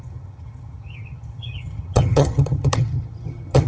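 Loud amplified pops and thumps through the PA speaker: a quick run of about half a dozen about two seconds in, then a single one near the end. This is the sound of the guitar's cables and connections being handled while the sound system has a power problem. Faint bird chirps come before them.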